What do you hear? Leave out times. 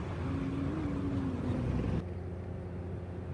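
A steady mechanical hum with a low, even drone.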